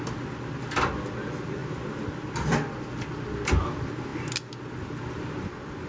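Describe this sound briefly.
Gunshots in an indoor shooting range.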